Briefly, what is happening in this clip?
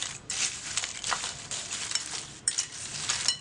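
Crisp fried nacho chips rattling and crunching against each other as they are tossed with a metal fork in a bowl to coat them in chaat masala, with the fork now and then clinking on the bowl.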